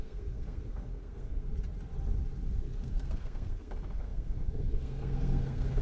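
Jeep Grand Cherokee driving up a muddy trail, heard from a camera mounted on its body: a loud, uneven low rumble of engine and tyres. A steadier engine drone sets in over the last second and a half.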